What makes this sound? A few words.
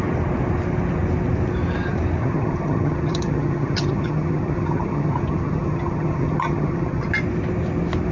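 cat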